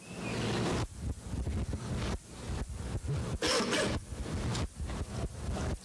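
Loud, rough low rumble with hiss on the recording, surging and dropping unevenly, typical of microphone noise on an old conference tape.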